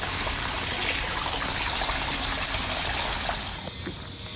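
Running water splashing and trickling steadily at a shrine's temizuya hand-washing basin, the water used for ritual hand purification; it eases off near the end.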